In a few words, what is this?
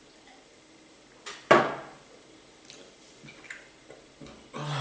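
drinking glass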